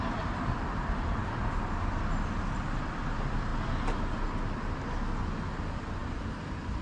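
Steady city street traffic: cars driving along the road, a continuous hum of engines and tyres.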